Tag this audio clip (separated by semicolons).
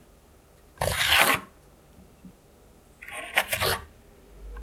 look; metal; occulus; door; close